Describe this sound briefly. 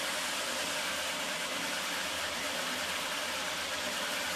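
Steady mechanical running noise.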